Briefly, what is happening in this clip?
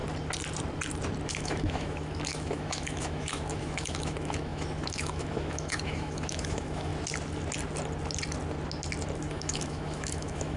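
Close-miked eating sounds: chewing and wet mouth clicks and lip smacks over a mouthful of khichdi, along with the squish of fingers mixing the soft rice-and-lentil khichdi on the plate.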